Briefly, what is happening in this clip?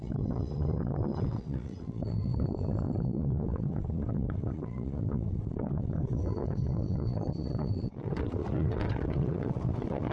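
Diesel-electric multiple unit train running on curving track, heard from an open coach doorway: a steady rumble of wheels on rails, broken again and again by high-pitched wheel squeal as the train takes the curves.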